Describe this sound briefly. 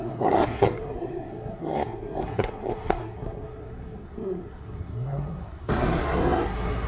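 Performance car exhausts one after another. An Alfa Romeo Giulia Quadrifoglio's twin-turbo V6 runs.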